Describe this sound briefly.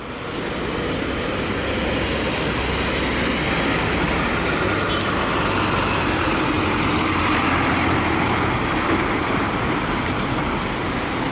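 Traffic engines and tyres running steadily.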